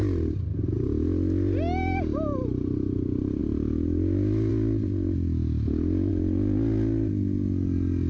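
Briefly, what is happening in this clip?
Honda Bros 125 single-cylinder four-stroke engine being ridden hard off-road, its pitch rising and falling constantly as the throttle is worked on and off.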